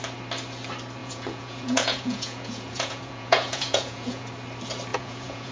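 Dogs' claws clicking and scrabbling on a hardwood floor as a golden retriever and a beagle puppy wrestle, in scattered bursts, loudest just before three and a half seconds in.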